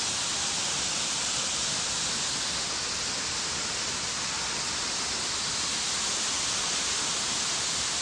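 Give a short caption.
A waterfall's falling water, a steady rush.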